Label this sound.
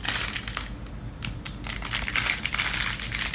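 plastic wrapper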